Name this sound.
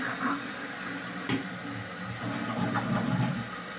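toilet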